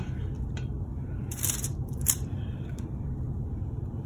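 Spatula scraping soft herb butter out of a stainless steel mixing bowl: a few short scrapes, the loudest about one and a half to two and a half seconds in, over a steady low hum.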